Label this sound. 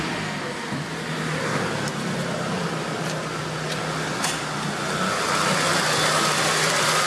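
car engine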